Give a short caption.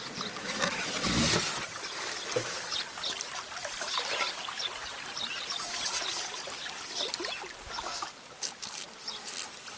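River water running and splashing, with irregular rustling and a few sharp clicks.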